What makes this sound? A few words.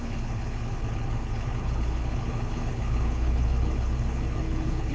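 tractor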